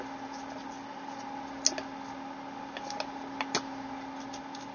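A Yoplait yogurt cup being handled and its foil lid peeled open, making scattered light clicks and crinkles, the sharpest about one and a half seconds in and again about three and a half seconds in. A steady low hum runs underneath.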